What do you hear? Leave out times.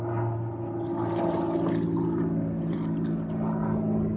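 A hooked carp splashing and thrashing at the water's surface a few times as it is reeled in, over a steady low engine hum.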